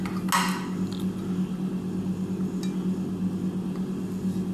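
A steady low hum, as of a fan or household appliance, with two sharp clicks, one about half a second in and a fainter one near the end.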